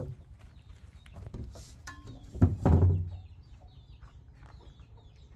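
Chickens clucking and calling, with short high falling chirps repeating through the second half. A loud low noise lasting about half a second sounds about three seconds in.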